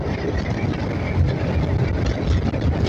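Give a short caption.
Yamaha FZ motorcycle's single-cylinder engine running steadily while the bike cruises along a road, mixed with the rush of wind and road noise at speed.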